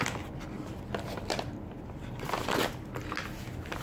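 Paper-wrapped gift packets being handled and sorted on a table: scattered rustling of paper with a few sharp ticks as they are set down, and a longer rustle about two and a half seconds in.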